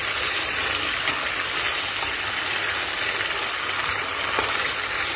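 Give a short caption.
Tomato sauce with fish balls sizzling steadily in a nonstick frying pan, while a wooden spatula stirs it, with a few light knocks against the pan.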